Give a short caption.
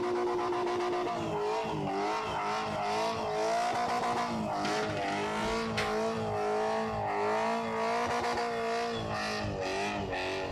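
Drift car spinning donuts: its engine revs up and down while the rear tyres squeal and smoke, with a warbling squeal and repeated rising revs.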